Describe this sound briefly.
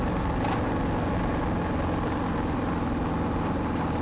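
Honda XLX 350's single-cylinder four-stroke engine running steadily while riding, mixed with a steady rush of wind and road noise.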